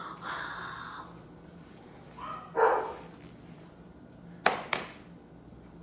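A heavy breath out at the start, then a dog barking once about three seconds in, and two sharp knocks close together just before the five-second mark.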